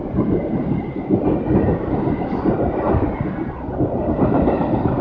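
Metra bilevel passenger cars rushing past close by at speed: a steady loud rumble with wheels clattering over the rails.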